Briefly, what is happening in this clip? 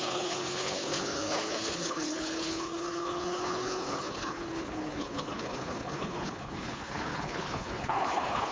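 2012 Ford Mustang GT's 5.0 V8 through a Borla S-Type cat-back exhaust, accelerating several times with the engine note climbing, with a stretch of steady cruising drone in between. Road and wind rush comes from the pacing car.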